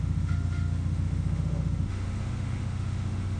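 Honda Civic EG's swapped-in GSR DOHC VTEC four-cylinder engine idling steadily. Its sound changes abruptly about halfway through.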